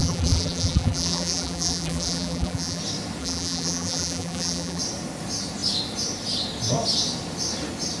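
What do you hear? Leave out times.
Insect chirping outdoors.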